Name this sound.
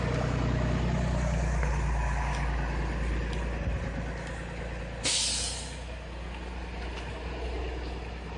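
motorhome engine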